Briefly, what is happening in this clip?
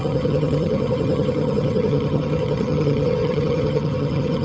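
Coleman Presidential mobile-home furnace's inducer (draft) motor running with a steady hum. The pressure switch is not clicking closed, so the burner doesn't light; the combustion air switch is failing to close, which the technician takes for a probably bad pressure switch.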